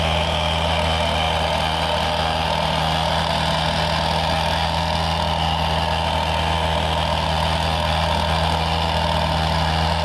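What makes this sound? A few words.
truck engine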